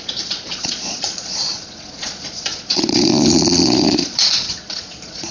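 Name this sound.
dog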